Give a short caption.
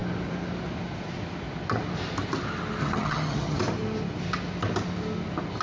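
A steady low mechanical hum, with scattered metallic clicks and clinks of tools and parts being handled in a car's engine bay.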